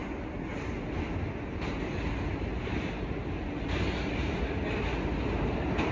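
Inside a 2023 Kawasaki R211A subway car running through a tunnel: the steady rumble of wheels on the rails and the car's running noise, heaviest in the low end.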